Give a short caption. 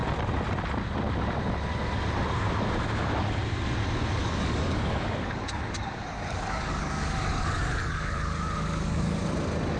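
Go-kart engine heard from the driver's seat, running hard around the track. Its pitch dips as the driver lifts off for corners and climbs again on the throttle, several times.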